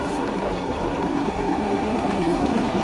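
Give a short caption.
A diesel locomotive hauling a passenger train approaches and passes close by.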